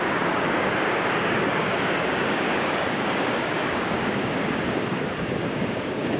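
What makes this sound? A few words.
ocean waves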